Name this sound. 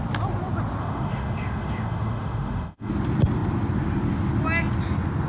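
soccer ball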